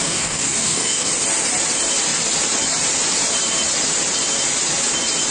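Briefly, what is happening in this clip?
Shima Seiki SSR112 computerised jacquard flat knitting machine running: a steady mechanical whir and rattle.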